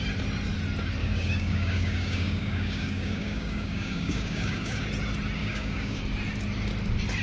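Steady low hum of outdoor background noise with faint, scattered high chirps; a voice starts right at the end.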